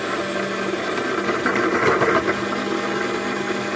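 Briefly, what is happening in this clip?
Small electric motor of an egg-decorating spinner whirring steadily as it turns an egg.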